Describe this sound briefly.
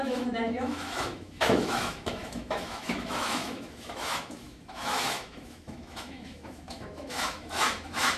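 Hand scrapers and trowels scraping plaster on a wall and in a mixing bowl in quick, repeated strokes.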